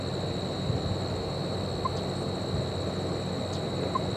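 Steady, unbroken high insect trill, typical of field crickets or katydids, over an even low rumble of outdoor ambience.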